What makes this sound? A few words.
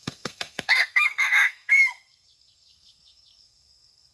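rooster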